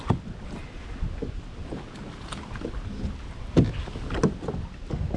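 Scattered knocks and rustles as a landing net and a freshly landed largemouth bass are handled in a kayak, over a low steady rumble.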